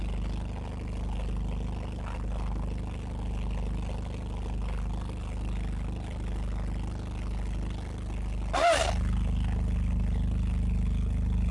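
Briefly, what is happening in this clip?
Case 480D backhoe's four-cylinder diesel engine idling steadily, heard from inside the cab.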